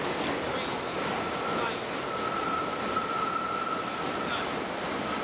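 Elevated train passing overhead: a loud, steady rumble of wheels on the rails, with a long high-pitched wheel squeal from about half a second in until near the end.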